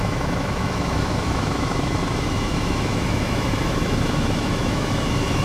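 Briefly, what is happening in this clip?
Helicopter running steadily in flight: a dense, even engine and rotor noise with a thin, high, steady whine above it.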